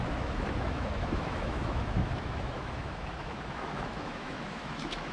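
River water running steadily over stones in a shallow stream, an even rushing hiss, with a low rumble underneath that fades about halfway through.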